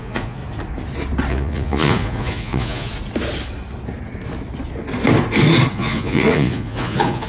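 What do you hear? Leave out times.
A long cardboard golf-club box being opened and handled.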